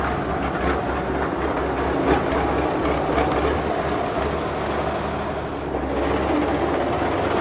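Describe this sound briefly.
Crawler tractor engine running steadily under load as it hauls a cable to drag a section of railway track sideways.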